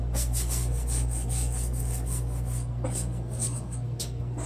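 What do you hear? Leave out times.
Quick scratchy strokes of a drawing or painting tool rubbing across a paper or canvas surface. The strokes come in bursts of rapid back-and-forth marks with short pauses between them, over a steady low hum.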